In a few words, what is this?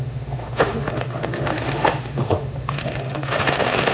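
plastic bag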